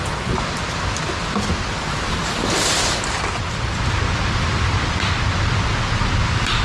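Steady outdoor hiss with three sharp clicks, the loudest about halfway through, and a brief high whoosh about two and a half seconds in.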